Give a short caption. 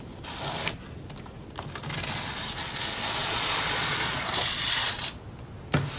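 Clear plastic packaging sleeve crinkling and rustling as a string tie is pulled and slid off it.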